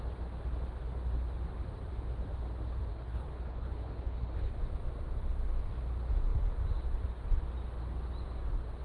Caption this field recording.
the waves, Binaural recordings, Sony PCM D100+ Soundman OKM II